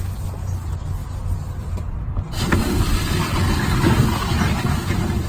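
About two and a half seconds in, water suddenly rushes through a freshly rebuilt Suncast Aquawinder's water-driven hydraulic motor with a steady hiss as the automatic hose reel starts winding in the hose.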